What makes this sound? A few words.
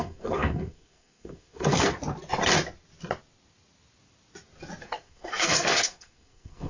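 rummaging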